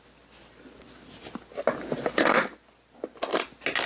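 Small ornaments and a little pencil being handled in a plastic compartment tray: short clusters of light clicks and rattles, loudest about two and a half seconds in and again near the end.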